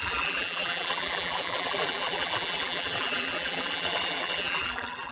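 Heat gun blowing hot air to shrink heat-shrink tubing over soldered wire joints: a steady hiss with a high whine. It is switched off about four and a half seconds in and winds down.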